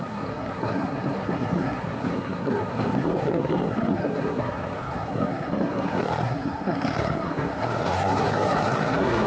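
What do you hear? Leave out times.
Zetor Crystal 10145 Turbo tractor's turbocharged diesel engine running hard under load.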